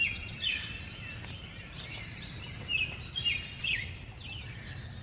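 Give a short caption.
Several birds singing at once: many short chirps and repeated fast, high trills, over a low steady background noise.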